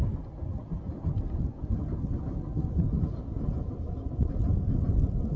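Strong wind buffeting the action camera's microphone: a loud, uneven low rumble that swells and gusts.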